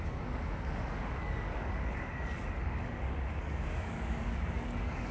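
Twin-engine jet airliner on short final, its engines a steady low rumble at approach power; a faint low hum joins about midway as it nears touchdown.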